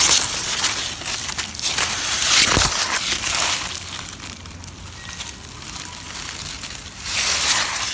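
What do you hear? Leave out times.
Squash leaves and grass rustling as they are brushed and pushed aside by hand, in irregular bursts.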